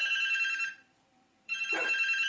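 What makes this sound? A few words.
dog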